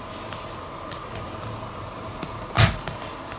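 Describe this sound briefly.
Plastic K'nex rods and connectors clicking and snapping together as they are handled and assembled.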